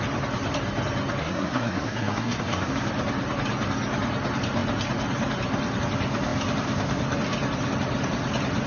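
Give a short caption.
Four-colour central-drum flexographic printing press running while printing plastic film.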